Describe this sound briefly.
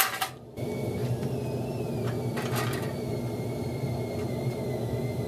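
Metal parts being handled and fitted: scattered clanks, knocks and rattles as an aluminium radiator and its bracket are set in place.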